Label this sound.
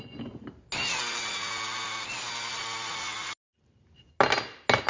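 hacksaw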